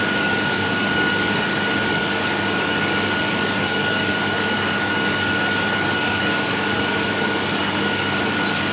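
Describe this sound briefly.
Steady machine hum with a constant high-pitched whine over it.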